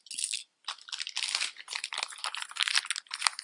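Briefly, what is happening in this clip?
A few short clicks.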